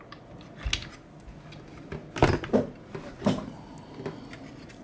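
Clicks and knocks of the ISO-TECH IDM91 multimeter's circuit board and plastic case being handled as the board is pressed down onto its socket pins. There is a knock about a second in, a loud cluster of clicks at about two and a half seconds, and another knock near three and a half, with lighter ticks after.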